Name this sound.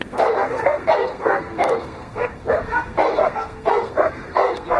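dog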